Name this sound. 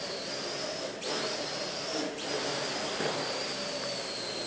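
quadcopter drone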